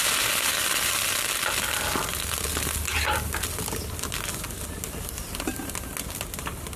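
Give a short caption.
Pieces of raw fish slid from a basket into a pot of boiling broth.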